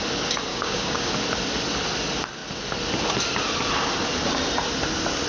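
Steady hissing workshop noise with scattered light clicks, dipping briefly about two and a half seconds in, as a handheld tool is worked along the tread of a truck tire.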